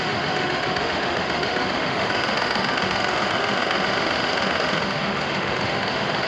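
John Deere tractor's engine running steadily close by.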